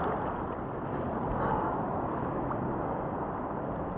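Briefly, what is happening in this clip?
Water sloshing and splashing around a large kob (mulloway) thrashing at the surface as it is held by hand.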